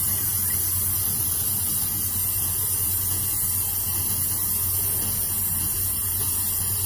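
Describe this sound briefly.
Automatic laser seam welding machine running a weld: a steady hiss with a low hum underneath.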